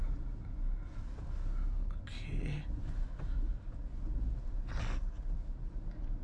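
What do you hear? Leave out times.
Maruti Suzuki Jimny's 1.5-litre four-cylinder petrol engine and drivetrain rumbling steadily at crawling speed over a rocky, wet riverbed, heard from inside the cabin.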